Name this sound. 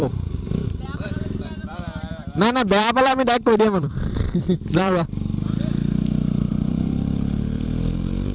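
motorcycle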